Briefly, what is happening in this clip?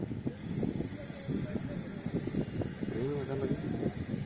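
Indistinct voices talking, unintelligible, over steady outdoor background noise.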